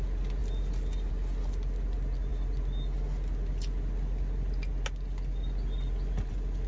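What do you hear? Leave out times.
Steady low rumble of a car's engine heard from inside the cabin, with a few light clicks and knocks of things being handled.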